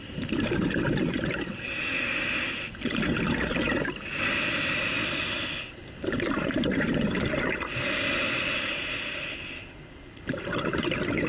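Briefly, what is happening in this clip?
Scuba diver breathing through a regulator underwater.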